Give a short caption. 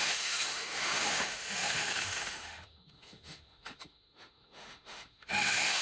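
Mitre saw cutting plastic (PVC) ceiling molding.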